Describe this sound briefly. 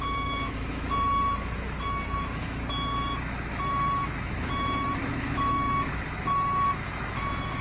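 Heavy diesel machinery engine running steadily.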